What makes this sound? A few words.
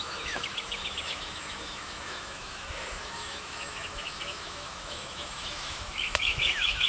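birds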